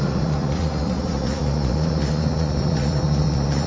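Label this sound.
diesel truck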